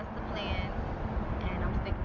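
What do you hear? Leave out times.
Car cabin noise while riding: a steady low rumble of road and engine noise with a faint steady hum, and brief snatches of voices.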